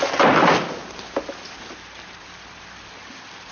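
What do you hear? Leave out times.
A soldier in field gear jumping up and down: a few thudding landings with equipment clattering and rattling.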